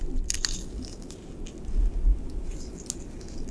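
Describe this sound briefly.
Knit-gloved fingers scratching and rubbing rough tree bark.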